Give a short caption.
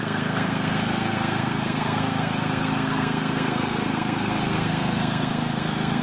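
The 12-horsepower Briggs & Stratton engine of a 1997 KGro PowerPro riding lawn tractor running steadily while the tractor is driven, its note rising and falling slightly now and then.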